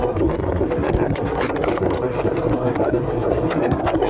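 Wind blowing across the microphone: a steady, loud rumbling rush with many short gusty flares.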